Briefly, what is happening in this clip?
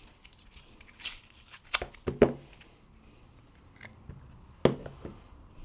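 Masking tape being pulled off the roll and torn into strips, with short swishes and a few sharp clicks as the tape roll and a small metal axle arm are handled on a cutting mat.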